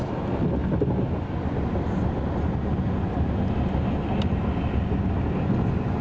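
Steady road and engine noise heard inside a moving car's cabin: an even low rumble from the tyres and engine at freeway speed.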